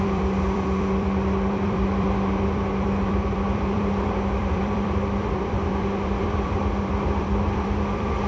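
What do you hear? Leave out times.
Seibu 2000 series electric train running, heard from inside the car above the line breaker: a steady wheel-and-rail rumble with a traction-motor hum that climbs slowly and evenly in pitch as the train gathers speed.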